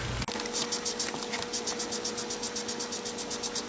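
Foam sponge ink dauber swiped across cardstock in quick, even strokes: a faint, regular scratching about seven times a second, starting about half a second in.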